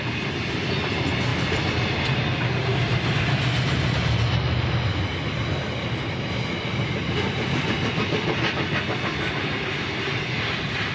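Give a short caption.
Container freight train's wagons rolling past: the steady noise of wheels running on the rails, swelling and easing slightly as the wagons go by.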